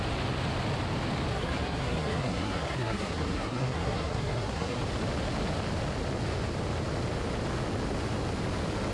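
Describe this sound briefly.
Steady rush of wind over a camera mounted outside a Velocity canard aircraft in cruise flight, with the low drone of its pusher engine and propeller underneath.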